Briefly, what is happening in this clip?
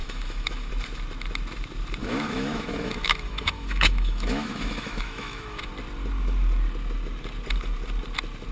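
KTM dirt bike engine running at low speed through woods, picked up by a helmet-mounted camera with a low rumble of wind on the microphone.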